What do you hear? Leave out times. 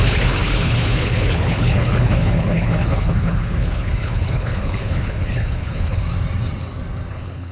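GMC pickup truck towing an Airstream travel trailer, driving on pavement.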